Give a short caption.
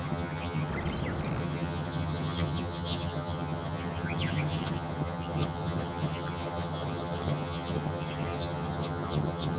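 Open-air ambience: a steady low background rumble with small birds' high, short chirps repeating irregularly throughout, and a few brief bird calls now and then.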